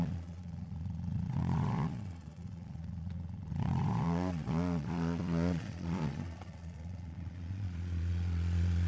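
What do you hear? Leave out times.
A side-by-side UTV's engine revs up and down in repeated bursts as it crawls up a steep rocky slope.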